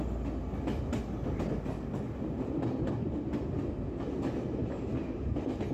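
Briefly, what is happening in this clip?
Passenger train running along the track, heard from beside the carriage: a steady rumble of wheels on rail with irregular clicks as the wheels pass over rail joints.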